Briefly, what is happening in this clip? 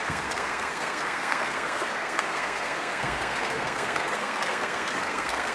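Concert audience applauding, a dense, steady clapping.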